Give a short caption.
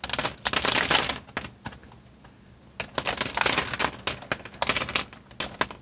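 Small black 3D-printed plastic key stems clicking and clattering as they pop off a flexed print bed sheet and drop onto a work mat.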